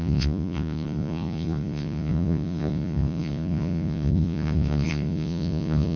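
A boat's motor running steadily at low speed, an even low hum, with a few light clicks and one louder knock about four seconds in.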